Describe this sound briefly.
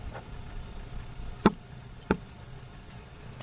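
Scraping and brushing against a concrete block set in wet mortar, with a few sharp knocks on the block.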